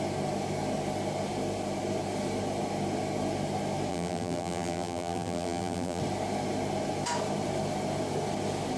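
Steady low hum of room background noise, with two faint short clicks, one about seven seconds in and one near the end.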